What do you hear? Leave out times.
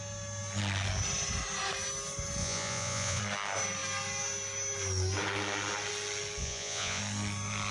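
Align T-Rex 450L Dominator electric RC helicopter flying 3D: a steady high whine and buzz from its brushless motor and rotor, held at a constant head speed by the governor, with several swelling whooshes from the rotor blades as it manoeuvres.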